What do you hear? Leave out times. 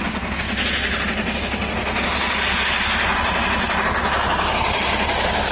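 A 30-inch gauge Baldwin 2-8-0 steam locomotive built in 1911, working a loaded sugar-cane train, drawing near with a rhythmic beating exhaust and running-gear clatter that grows steadily louder.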